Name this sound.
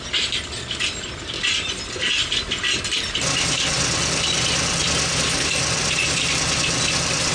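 toy bricks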